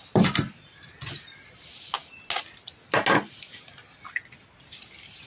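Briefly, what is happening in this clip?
A hen's egg being knocked against a bowl's rim to crack it.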